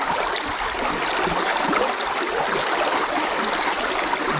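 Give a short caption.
Shallow river water rushing steadily over a stony bed, with splashing from legs wading through the current and a few dull low thumps.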